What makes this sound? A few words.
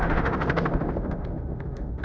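engine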